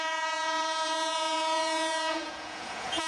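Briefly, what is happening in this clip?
Horn of a TATA WAP-7 electric locomotive sounding in long, loud blasts broken by short pauses.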